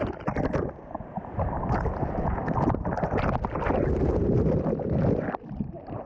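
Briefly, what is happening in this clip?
Seawater sloshing and a wave breaking over a waterproof action camera held at the surface, with loud rushing and gurgling as the camera is tumbled through white water and dipped under.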